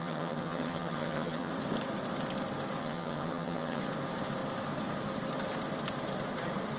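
Steady rushing noise of a large structure fire being fought: a fire engine's pump running with a faint steady hum, water hissing from the hoses, and scattered sharp pops and crackles from the burning building.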